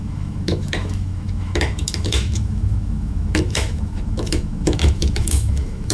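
AAA batteries being pushed into a black plastic four-cell battery holder: a string of irregular sharp clicks and clacks as the cells knock against the plastic case and snap past the contacts.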